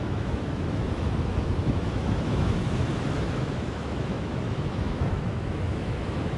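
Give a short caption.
Sea surf breaking and washing over rocks in a continuous rushing wash.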